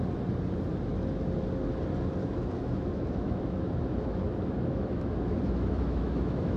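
Tunnel car wash heard from inside the car: a steady rumble of the wash machinery, spinning cloth brushes and water spray, growing a little louder near the end as the brushes reach the car.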